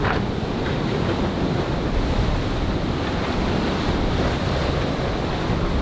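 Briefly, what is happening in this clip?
Sea surf washing over boulders at the foot of a cliff, a steady rushing noise, with wind buffeting the microphone.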